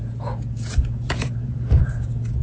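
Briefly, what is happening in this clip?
Pokémon trading cards being handled and slid through the hands.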